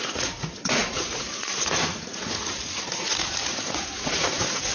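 Plastic bubble-wrap mailer crinkling and crackling as it is handled and unwrapped, with a louder crackle about a second in.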